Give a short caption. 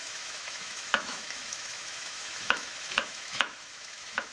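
Onions frying in olive oil in a pot give a steady sizzle.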